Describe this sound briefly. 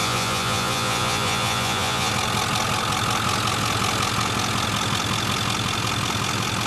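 A Ford 6.4L V8 turbo diesel (Power Stroke) engine idling steadily.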